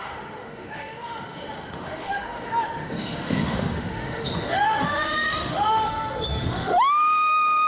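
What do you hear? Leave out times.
Basketball game in a gym: a ball bouncing on the hardwood floor amid spectators' voices.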